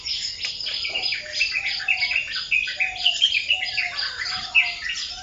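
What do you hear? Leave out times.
Birds chirping and singing in a busy chorus, with runs of lower repeated calls, over a steady high insect trill.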